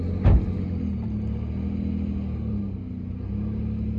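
Pickup truck engine running steadily under load as it pulls on a kinetic recovery rope to tip a car onto its side, with one loud thump about half a second in.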